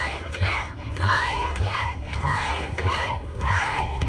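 A group of children shouting together in a repeated rhythmic chant, one loud burst about every half second to second. A low rumble from the moving coach bus runs underneath.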